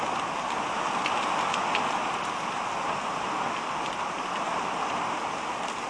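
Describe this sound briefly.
Heavy rain pouring onto wet pavement.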